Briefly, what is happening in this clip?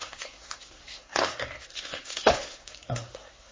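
Plastic photocard sleeves and binder pockets crinkling as cards are slid out and tucked in.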